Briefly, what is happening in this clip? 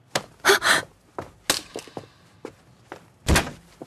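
Sharp gasps and heavy breaths in short bursts from people clutching each other.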